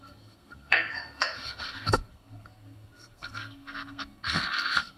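Steel bowl clinking and scraping against a steel plate as gram flour is tipped and tapped out of it, in several short bursts, the sharpest clink about two seconds in.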